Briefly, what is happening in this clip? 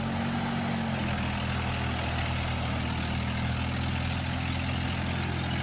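Engines of a tracked rice cart and a Kubota combine harvester running hard under load as the cart tows the combine out of deep mud.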